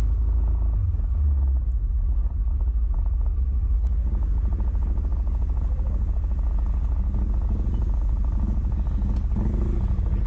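Yamaha Smash underbone motorcycle's small single-cylinder engine running steadily while riding, under a heavy, steady low wind rumble on the action camera's microphone.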